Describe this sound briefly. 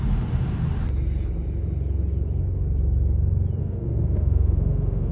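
Steady low rumble of a car driving, heard from inside the cabin: engine and tyre noise on the road.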